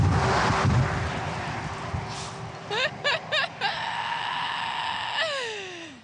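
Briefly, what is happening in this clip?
A lorry passing on the highway, swelling and fading, with wind gusting on the microphone.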